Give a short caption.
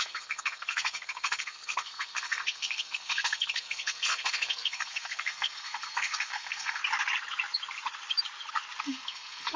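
Small gasoline engine of a tea-plantation monorail cart running, heard as a rapid, irregular clatter through thin live-stream phone audio.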